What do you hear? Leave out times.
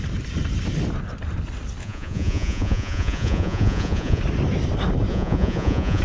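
Wind buffeting an action camera's microphone as a mountain bike descends a dry dirt trail at speed: a steady, heavy rumble.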